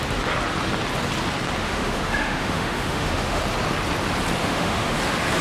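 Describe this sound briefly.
Steady hiss of rain on a wet city street.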